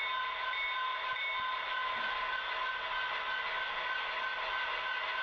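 Soundtraxx Tsunami 1 sound decoder in an HO-scale Athearn Genesis SD70 playing its locomotive bell, ringing steadily at about three strikes a second through the model's small speaker, over the decoder's steady diesel engine sound. The bell is on F3.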